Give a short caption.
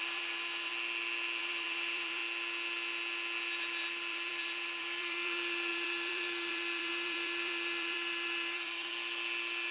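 Dremel rotary tool running with a steady whine while its small abrasive wheel grinds the steel extractor of a 6.5 Grendel rifle bolt, reshaping it because the extractor is hanging up. The pitch creeps slowly upward.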